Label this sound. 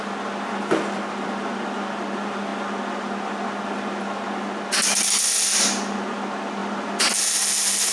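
welder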